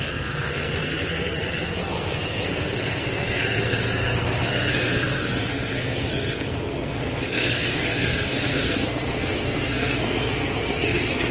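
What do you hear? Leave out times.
Diesel-electric locomotive engine running steadily and slowly growing louder.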